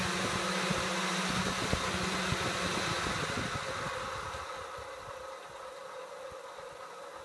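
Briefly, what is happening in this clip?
Twin electric cooling fans on a VW car radiator, driven from a 12 V PWM controller, speeding up to full power.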